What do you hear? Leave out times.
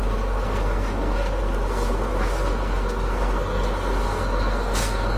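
Semi truck's diesel engine running steadily, heard from inside the cab while driving: a deep, even drone with road noise.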